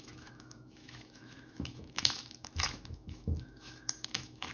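Peachybbies foam slime with foam beads being squeezed and stretched by hand, giving a series of small, irregular pops and crackles that start about two seconds in.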